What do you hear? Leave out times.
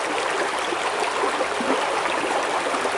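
Waiau River, a forest stream, flowing with a steady babble of running water.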